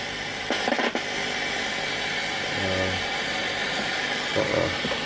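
Home-built Charles Kitchen regenerative receiver switched on and playing steady hiss and buzz through its speaker; the buzz is interference from a solar-power inverter. A cluster of sharp clicks about a second in.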